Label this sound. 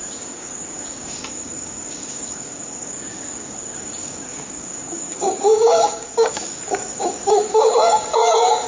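howler monkey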